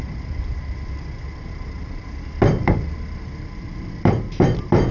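Kitchen knife chopping garlic on a thick round wooden chopping board: two sharp chops about two and a half seconds in, then a steady run of chops about three a second near the end.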